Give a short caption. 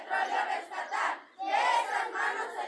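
A group of teenage students chanting words loudly together in unison, in short phrases with brief pauses between them, as a choral chant or recitation.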